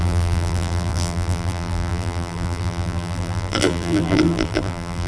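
A metal slotted spoon scooping cooked rice and knocking sharply against the cookware a few times about three and a half seconds in, over a steady low rumble.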